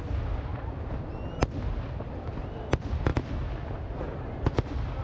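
Kerala temple fireworks (vedikkettu) going off: about nine sharp bangs at irregular intervals over a continuous low rumble of overlapping distant blasts.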